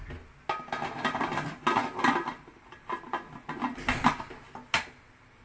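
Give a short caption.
Aluminium pressure cooker being handled: a few separate sharp knocks and clinks.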